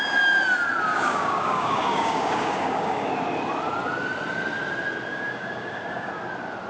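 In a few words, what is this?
siren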